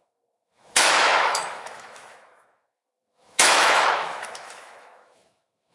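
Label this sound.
gunshot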